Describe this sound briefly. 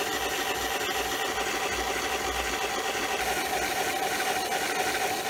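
Hornby OO-gauge A4 'Bittern' model locomotive running steadily on a rolling road, its motor and gearing giving a steady whine as it is run in after little use.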